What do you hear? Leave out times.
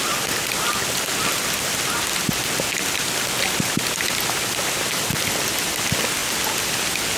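Falling snow pattering on dry reeds and bare branches: a steady soft hiss scattered with many small ticks of flakes landing.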